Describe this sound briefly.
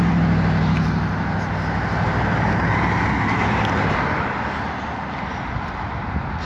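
A motor vehicle passes close by on the road.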